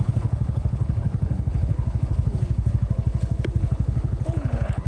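A small engine running steadily, with a fast, even beat.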